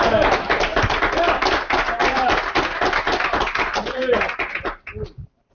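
Congregation applauding with scattered voices calling out among the claps, dying away about five seconds in.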